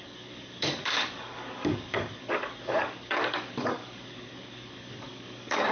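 Small hand tools, a screwdriver and a metal cross wrench, being handled and set down on a tabletop: a run of short light knocks and clatters, then one louder knock a little later.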